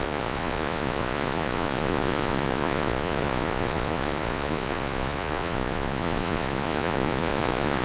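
Small waves washing onto a beach: a steady, even hiss of surf.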